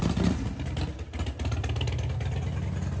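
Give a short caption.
Harley-Davidson Dyna's air-cooled V-twin on a Vance & Hines exhaust firing up and running with a deep, loud exhaust note, revved up briefly a couple of times as it is ridden slowly along.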